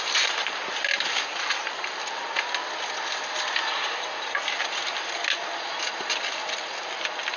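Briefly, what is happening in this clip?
Bubble wrap and packaging crinkling and rustling as it is handled and pulled off a windshield panel.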